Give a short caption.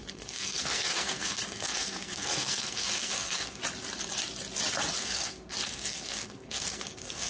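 Clear plastic shrink-wrap crinkling and tearing as it is handled and peeled off a packaged photobook. It comes in several bursts of rustling with short quiet pauses between them.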